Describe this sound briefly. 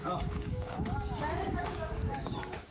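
People talking, with two high, drawn-out calls that fall in pitch.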